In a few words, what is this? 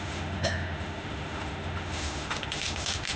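paper towel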